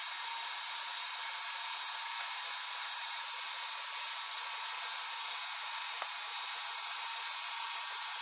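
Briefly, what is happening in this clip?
Vacuum pump running steadily, a constant whir and hiss, as it pumps down the glass jar so the water inside boils at low pressure.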